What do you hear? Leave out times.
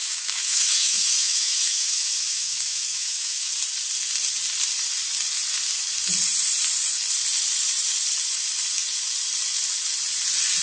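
Marinated chicken drumsticks sizzling on a ridged grill pan: a steady frying hiss with scattered crackles and pops.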